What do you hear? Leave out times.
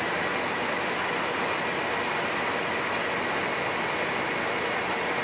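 A textile machine running steadily: an even, dense mechanical noise with a faint high whine running through it.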